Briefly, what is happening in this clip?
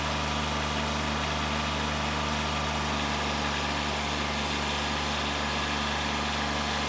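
Kubota B2601 compact tractor's three-cylinder diesel engine running steadily while the loader lifts and sets down a heavy log.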